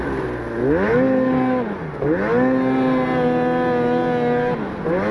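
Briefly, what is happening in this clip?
Snowmobile engine under way, its pitch climbing and holding with the throttle.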